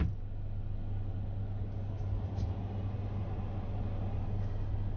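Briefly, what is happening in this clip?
Steady low hum and rumble inside a passenger train compartment, with a few sharp clicks and knocks from fittings being handled.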